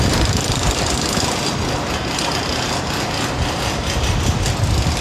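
Steady outdoor city background noise: a soft hiss with an uneven low rumble.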